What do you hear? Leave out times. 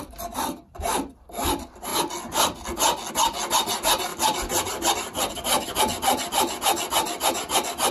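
Hand rasp working a wooden banjo neck to shape.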